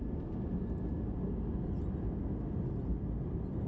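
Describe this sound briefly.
Cabin noise of a jet airliner rolling fast along the runway: a loud, steady rumble of engines and wheels, heard through the fuselage.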